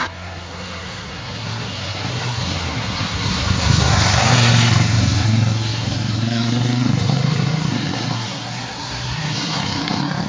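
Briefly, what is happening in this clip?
A motor vehicle drives past close by over steady background traffic noise.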